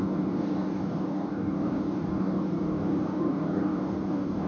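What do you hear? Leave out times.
Diesel locomotive engine running with a steady low hum.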